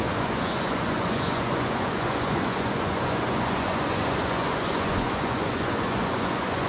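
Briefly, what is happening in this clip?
Fast, high floodwater of a mountain trout creek rushing over rocks, a loud steady rush with no letup.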